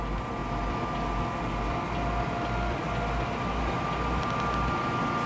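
John Deere W550 combine harvester running while cutting grain, heard from inside the cab: a steady, dense machine noise with a steady whine over it.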